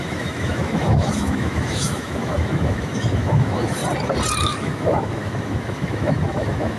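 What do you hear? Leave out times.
Motorcycle running along the road, its engine mixed with wind rushing over the microphone.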